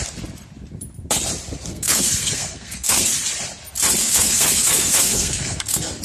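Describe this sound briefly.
Czech UK vz. 59 belt-fed machine gun, converted to semi-automatic, firing 7.62x54mm rounds shot after shot in quick succession.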